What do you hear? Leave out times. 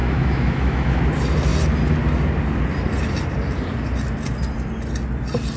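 Hands digging termite mushrooms out of sandy soil and dry leaf litter, with scattered crackles and clicks of leaves and twigs, over a steady low rumble.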